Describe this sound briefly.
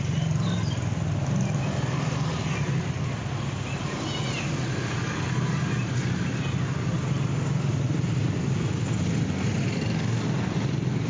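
Small motorcycle and scooter engines running and passing close by in heavy street traffic, a steady low engine drone.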